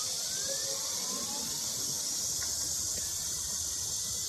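Insects buzzing steadily at a high pitch, the loudest sound throughout. Under it, a faint whine rises in pitch over the first second and a half as the small electric mini-truck pulls away.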